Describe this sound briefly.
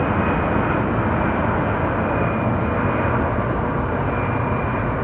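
Boeing C-17 Globemaster III's four turbofan engines as the jet flies over: a steady rumbling jet noise with a faint high whine, slowly fading as it moves away.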